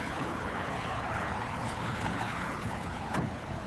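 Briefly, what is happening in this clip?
A vehicle engine idling steadily.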